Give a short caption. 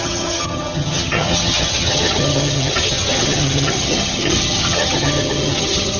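Shallots, garlic and ginger sizzling in hot oil in a stainless steel pot, stirred with a wooden spatula that scrapes and taps against the pot.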